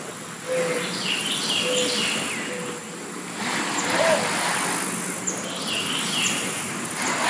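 Outdoor lakeside ambience: birds chirping several times over a steady high insect hiss.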